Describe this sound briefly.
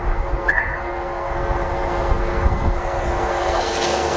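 A steady droning hum made of several held pitches.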